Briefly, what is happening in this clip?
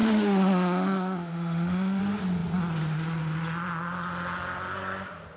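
Rally car on a gravel stage, its engine revving hard. The note climbs as the car comes through, holds high with short lifts and rises again.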